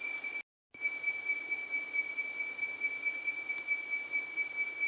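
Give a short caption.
Chorus of night insects such as crickets, trilling steadily at several high pitches.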